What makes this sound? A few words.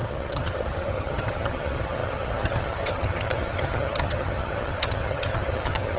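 keyboard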